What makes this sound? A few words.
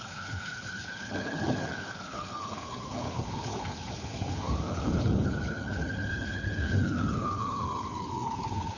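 thunderstorm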